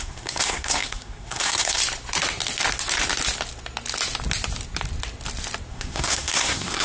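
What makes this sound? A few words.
plastic bag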